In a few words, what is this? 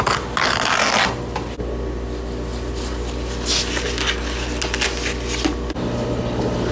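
paper towel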